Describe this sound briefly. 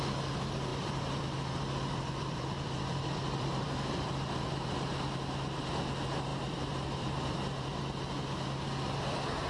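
Helicopter in flight heard from inside the cabin: a steady low engine-and-rotor hum over a constant rush of noise.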